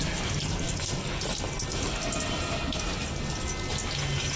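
Water splashing and dripping as clothes are hand-washed in a plastic tub, in small irregular splashes with one sharper click just over half a second in.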